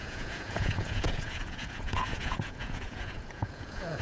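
Surf washing on the beach and wind on the microphone, broken by about five sharp clicks and knocks from handling a surf rod and its reel.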